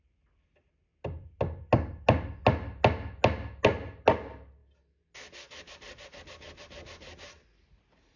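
About nine sharp taps, roughly three a second, driving a glued square wooden peg into a hole in a hardwood board. They are followed by a couple of seconds of fast back-and-forth rubbing strokes on the wood, about seven a second.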